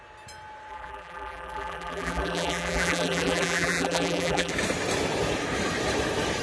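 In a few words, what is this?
train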